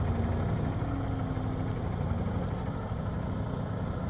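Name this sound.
semi-truck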